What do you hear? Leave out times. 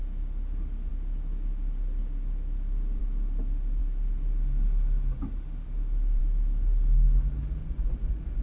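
Toyota Land Cruiser driving over soft sand dunes: the engine pulls under load with revs rising and falling, over a heavy low rumble.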